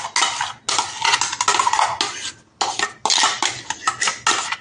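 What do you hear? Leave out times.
Steel spoon scraping and tapping against the inside of a stainless-steel mixer-grinder jar as banana paste is scooped out.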